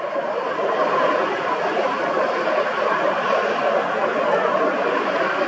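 Steady noise of road traffic on a busy road. A single sharp click sounds just after the start.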